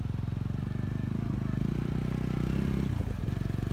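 A vehicle's engine running as it travels, with a low, steady pulsing note that dips briefly in pitch about three seconds in.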